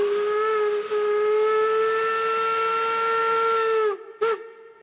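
Steam whistle blowing one long blast over a hiss of steam, dropping in pitch as it dies away, then one short toot about half a second later.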